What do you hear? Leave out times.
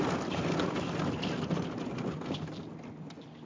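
Small motorboat running through thin skim ice.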